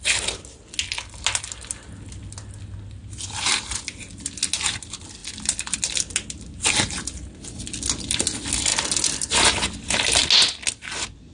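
Thick clear slime packed with sprinkles and charms being stretched, folded and squeezed by hand, giving irregular sticky crackles and crinkles, loudest about ten seconds in.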